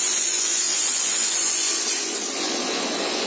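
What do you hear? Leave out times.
Steel tube mill running with a steady machine hum. Its cut-off saw cuts the tube with a loud high-pitched hiss.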